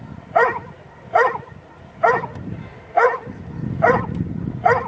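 Belgian Shepherd (Malinois) barking steadily at a helper in the blind, six sharp barks at an even pace of about one a second. This is the bark-and-hold of protection work: the dog guards the helper with barking rather than biting.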